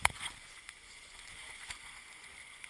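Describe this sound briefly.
Water rushing past a sailing skiff's hull.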